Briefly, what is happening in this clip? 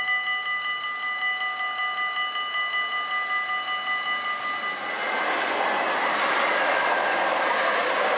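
Level-crossing warning bells ringing in a rapid, steady peal while the half-barriers are down.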